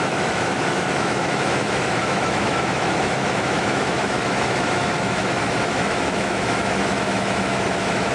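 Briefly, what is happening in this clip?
Cessna 172N Skyhawk's four-cylinder Lycoming engine and propeller droning steadily, heard from inside the cabin.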